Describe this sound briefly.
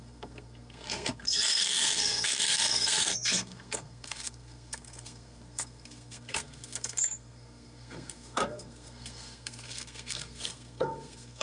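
Tools and metal parts being handled while a washer's drive assembly is put back together.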